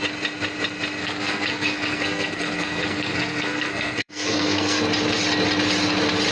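Metal lathe running with a steel shaft turning in it: a steady hum with an even ticking about five times a second. The sound cuts out for an instant about four seconds in and comes back as a steadier hum.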